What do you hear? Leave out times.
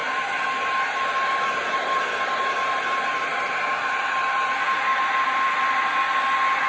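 Electric heat gun running steadily, blowing hot air over wet epoxy resin: a constant high whine over rushing air.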